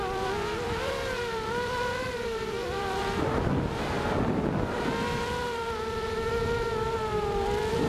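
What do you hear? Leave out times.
Brushless motors and propellers of a ZMR250 racing quadcopter, 2300 kV motors on a 3S battery, whining steadily as heard from its onboard camera. The whine's pitch rises and falls continuously as the throttle changes.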